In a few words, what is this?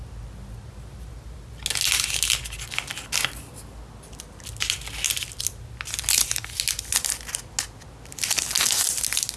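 candy wrapper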